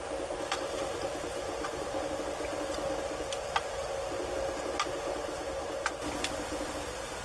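A metal spoon stirring in a small metal camp pot, giving sharp, irregular clinks against the pot over a faint steady hum, with a quick run of clicks near the end.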